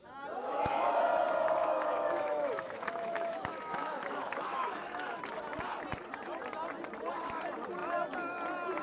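Crowd of spectators shouting and cheering in reaction to a rap battle verse, bursting out about half a second in and loudest for the next two seconds, then carrying on as a mass of overlapping yells.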